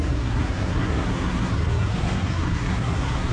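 Street traffic noise, mostly motorbikes, a steady rumble with no single standout event.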